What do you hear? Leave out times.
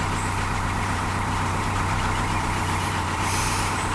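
Narrowboat's diesel engine running steadily under way, an even low drone with no change in speed.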